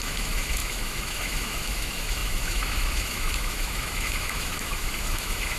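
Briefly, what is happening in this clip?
Underwater ambient noise heard through a submerged camera: a steady low rumble and hiss, with a few faint sharp clicks.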